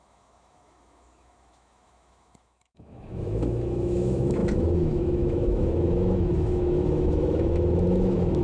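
Car driving, its engine and road noise heard from inside the cabin, coming in suddenly about two and a half seconds in after a faint, quiet stretch.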